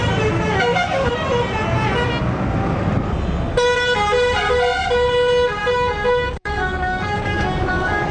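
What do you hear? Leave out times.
Road traffic.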